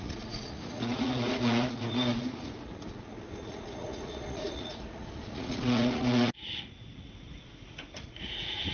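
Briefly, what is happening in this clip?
Metal lathe turning a truck's rear axle housing: the motor and gears run steadily while the cutting tool shaves the steel, with a metallic ringing squeal from the cut.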